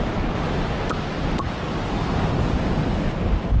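Sea surf washing onto a sandy beach, with wind on the microphone, as a steady rushing noise. Two sharp clicks come about a second and one and a half seconds in.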